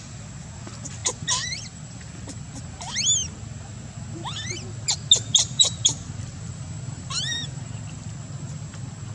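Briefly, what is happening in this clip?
Baby macaque crying.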